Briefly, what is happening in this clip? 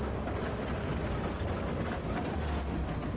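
Tour vehicle's engine running steadily as it drives along a rough dirt road, with a heavy low drone and occasional knocks from the bumps.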